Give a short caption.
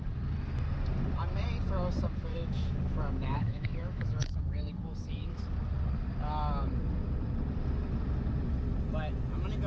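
Vehicle engine and road noise heard inside the cab while driving: a loud, steady low drone.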